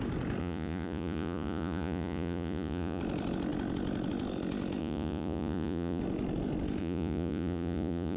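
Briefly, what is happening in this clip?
Stihl chainsaw cutting through a pine trunk at full throttle.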